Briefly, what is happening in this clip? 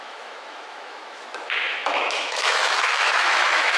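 Audience applauding for a rack won.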